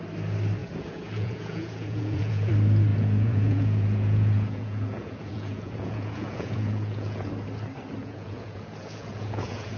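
A sailboat under way at sea: wind buffeting the microphone and water rushing along the hull, over a steady low hum that swells to its loudest about two and a half to four and a half seconds in.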